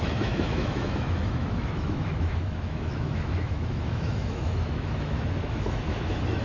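Double-stack container well cars of a CSX intermodal freight train rolling past close by: a steady low rumble of steel wheels on rail, with occasional clicks.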